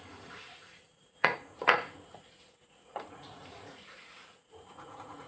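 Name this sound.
wooden block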